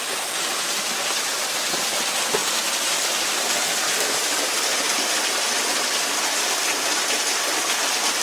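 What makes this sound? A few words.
waterfall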